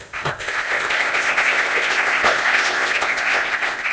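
Audience applauding at the close of a talk: a crackle of many hands clapping that builds within the first second and then holds steady.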